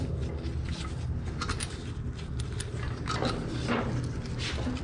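Irregular light metal clicks and clinks of a socket wrench working the camshaft cap bolts on a Yamaha YZ450F cylinder head as they are loosened a little at a time, over a steady low hum.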